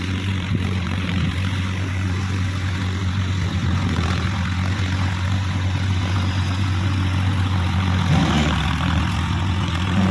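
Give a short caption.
Diesel farm tractor engine running steadily as the tractor pulls a tillage implement through a field.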